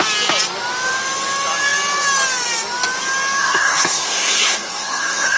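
Small electric lathe spinning a wooden cricket bat while a hand tool is pressed against the handle to round it. A steady whine sags in pitch and recovers as the cut bites, with a few sharp clicks.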